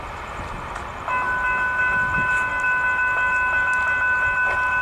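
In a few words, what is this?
train horn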